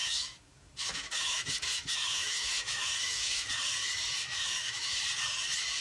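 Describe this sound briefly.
A cast resin bangle's rough edge being wet-sanded by hand on wet/dry sandpaper, rubbed in circles: a steady gritty rubbing.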